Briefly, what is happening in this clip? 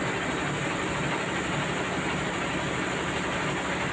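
Rice milling machine running steadily: a loud, even mechanical noise with a constant low hum and no breaks.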